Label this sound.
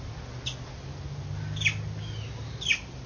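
animal calls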